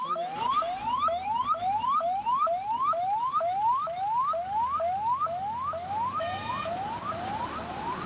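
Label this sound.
siren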